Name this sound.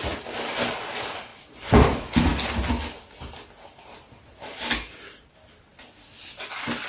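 tissue paper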